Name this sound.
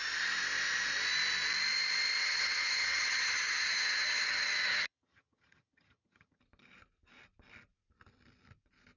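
wood scraping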